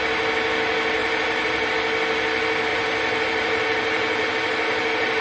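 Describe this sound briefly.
Milling machine running at a steady, reduced speed, spinning a Chrysler distributor mounted with its cap off: a steady hum with a constant whine, at a speed equal to about 1500 engine RPM.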